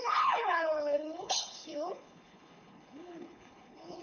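A young girl's excited squealing cheer with no words: a high voice sliding up and down for about two seconds, then a short yelp. A faint brief vocal sound follows near the end.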